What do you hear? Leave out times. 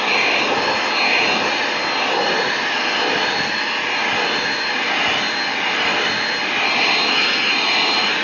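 Vacuum cleaner running steadily with a high whine, its nozzle worked over a cat's fur.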